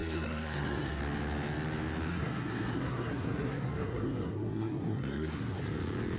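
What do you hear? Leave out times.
Small single-cylinder four-stroke pit bike engine heard from on board, revving up and falling back again and again as the rider works the throttle and gears, with wind rush and other pit bikes running close by.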